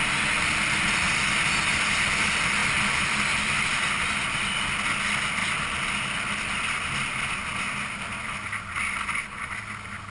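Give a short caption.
Wind rushing over the microphone of a camera on a moving motorcycle, with the motorcycle engine's low hum underneath, swelling and easing with road speed.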